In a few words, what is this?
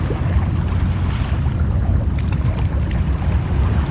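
waves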